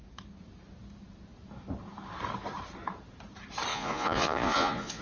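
A page of a hardcover picture book being turned by hand: faint handling sounds, then a short papery rustle about three and a half seconds in.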